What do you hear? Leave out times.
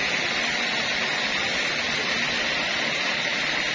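Home-built band sawmill running, its blade ripping lengthwise through a mahogany log: a steady, unbroken noise of blade and machine at an even level.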